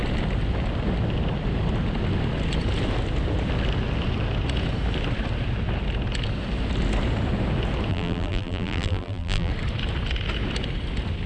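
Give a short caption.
Wind buffeting the microphone of a moving camera, with a rough low rumble of travel over a gravel road.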